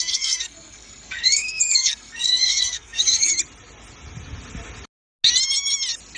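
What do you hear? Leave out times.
Rabbit squealing.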